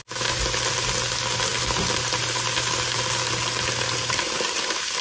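Chopped onions sizzling and crackling as they fry in hot oil in an enameled cast-iron pot. The sound cuts out for an instant near the start.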